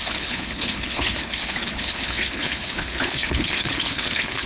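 Halibut fillets frying in oil in a pan: a steady sizzle with fine crackling, and a few faint clicks.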